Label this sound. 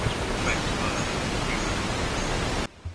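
outdoor ambience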